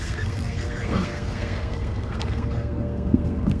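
Fishing reel being cranked steadily as a small channel catfish is reeled in to a kayak, with faint splashing and water sounds against the hull.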